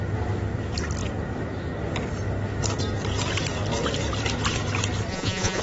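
Wire whisk stirring a thin tomato sauce in a stainless steel bowl, the wires clicking and scraping against the metal, sparse at first and busier from about two and a half seconds in. A low steady hum runs underneath.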